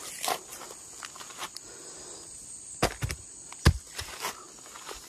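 Footsteps crunching through dry leaf litter on a forest floor, irregular and uneven, with a few sharper knocks, the loudest about three and a half seconds in.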